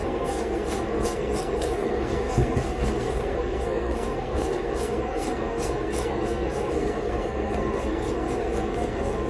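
Paintbrush spreading glue over a glitter-coated cup: faint brushing strokes repeating about three times a second.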